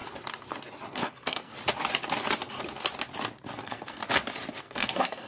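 Black tissue paper crinkling and a cardboard box rustling as hands unpack it: a dense run of irregular crackles and clicks.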